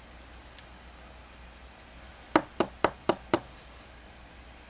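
Five quick, sharp knocks on a hard surface, about four a second, in the middle of a quiet stretch.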